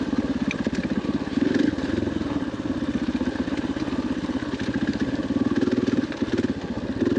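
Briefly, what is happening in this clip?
Dirt bike engine running on a trail ride, its pitch rising and falling as the throttle is worked, with occasional knocks and clatter from the rough ground.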